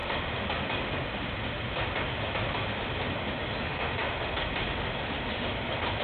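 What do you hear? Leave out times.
Train wheels clicking over rail joints, mostly in quick pairs as each bogie crosses, over a steady low rumble of the passing train, heard through a security camera's narrow-band microphone.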